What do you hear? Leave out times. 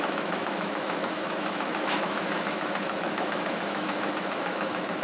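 MICROPLEX F36C colour continuous-form laser printer running, feeding printed fanfold label paper out into its stacker.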